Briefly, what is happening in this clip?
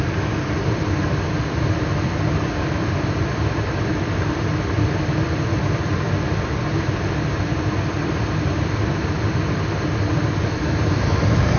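Carrier Infinity 80 (58CVA) two-stage gas furnace running in high-stage heat, its burners firing and its variable-speed ECM blower pushing air, a steady rumble with a faint hum.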